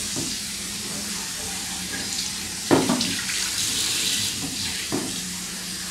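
Tap water running into a ceramic sink and splashing over wet hair as hands rinse it through, with a couple of louder splashes about two and a half seconds in and near the end.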